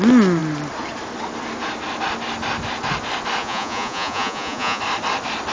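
A Rottweiler gives one short whine that rises and falls, then pants fast and steadily, about four to five breaths a second.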